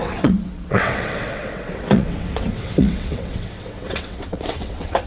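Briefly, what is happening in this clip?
Plastic shrink wrap on a cardboard trading card box being slit with a blade and pulled away.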